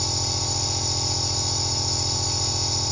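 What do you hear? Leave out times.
Home compressor nebulizer running steadily through its face mask: a constant low motor hum under a high hiss of air and medicine mist.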